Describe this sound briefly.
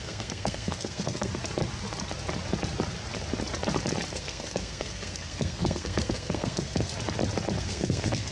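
Rain falling on forest foliage: a steady hiss with many scattered drops striking leaves and branches.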